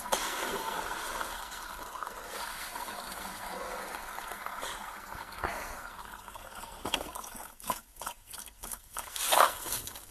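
Wet, worm-tea-soaked biochar being scooped out with a metal scoop, with water trickling and dripping from it. Later comes a run of clicks and knocks, two of them loud near the end, as a fine mesh sieve is set on the bucket.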